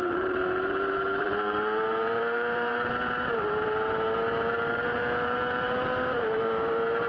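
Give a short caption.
Yamaha R6 sport bike's inline-four engine on a track lap, heard onboard over wind rush. The revs hold and dip with throttle changes through a long corner.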